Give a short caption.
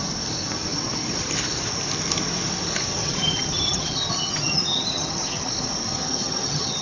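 Steady high-pitched insect drone, with scattered crackles and pops from a wood-ember fire roasting a spitted bird.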